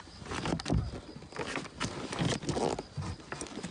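Handling noise from a plastic bag holding a striped bass: rustling and scattered knocks, with one dull thump about a second in.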